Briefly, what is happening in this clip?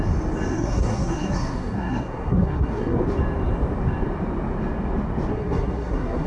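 Amtrak AEM-7 electric locomotive and its passenger coaches rolling past along the station track.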